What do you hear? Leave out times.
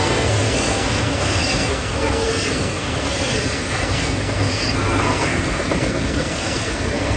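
Canadian National double-stack intermodal freight train's container well cars rolling steadily past: a continuous heavy rumble and clatter of wheels over the rails, with many brief wheel squeals.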